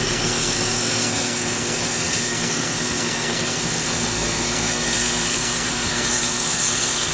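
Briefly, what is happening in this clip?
Table saw running and ripping a hardwood board: a steady motor hum under a loud, high-pitched hiss of the blade cutting.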